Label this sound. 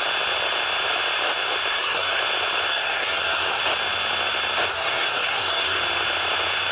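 hiss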